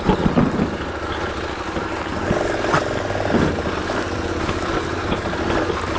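KTM motorcycle engine running at low revs as the bike picks its way along a rough forest single track, with a sharp knock about two and a half seconds in.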